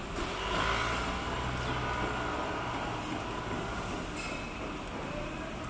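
A motor vehicle's engine rumble with a faint whine, swelling about a second in and fading over the following seconds, over steady street noise.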